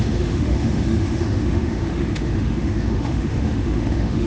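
Steady low mechanical rumble and hum, like a motor or fan running, with one short click a little over two seconds in.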